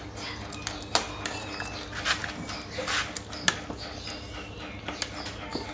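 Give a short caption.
A metal ladle scooping soup in a steel pot, clinking sharply against the pot several times.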